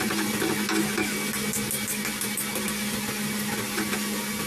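Wooden spatula stirring and tossing instant noodles in a nonstick frying pan, tapping the pan in a run of light, quick clicks between about a half and two and a half seconds in, over a faint steady low hum.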